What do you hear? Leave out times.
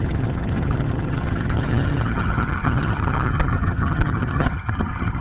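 Small mini bike engine running steadily at speed, heard from a camera riding on the bike.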